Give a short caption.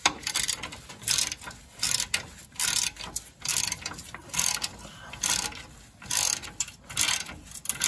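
Hand ratchet wrench clicking as the strut-rod-to-lower-control-arm bolts are tightened.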